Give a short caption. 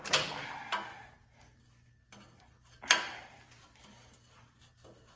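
Metal clanks and scraping from hand tools working on the front PTO assembly of a Cub Cadet garden tractor.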